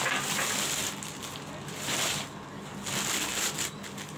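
Thin plastic wrapping crinkling and rustling in several short bursts as it is pulled off and handled.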